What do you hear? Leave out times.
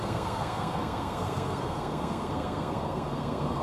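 City street traffic: motor vehicles running past in a steady wash of engine and tyre noise.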